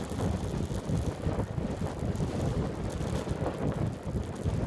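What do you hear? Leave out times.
Wind buffeting the microphone of a phone carried on a moving bicycle, a steady low rumble with road and tyre noise underneath.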